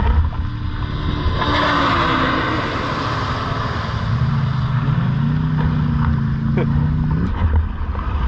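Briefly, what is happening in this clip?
ATV engine accelerating.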